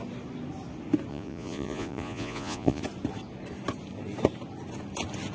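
Cardboard box being handled and its flaps pulled open: soft scraping with a handful of short, light knocks and clicks, over a low steady hiss.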